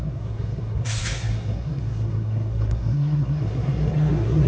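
A low, steady motor hum that grows a little louder near the end, with a brief hiss about a second in.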